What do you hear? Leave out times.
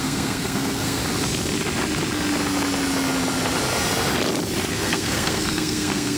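Triumph Tiger 1200 Rally Pro's three-cylinder engine running on the move.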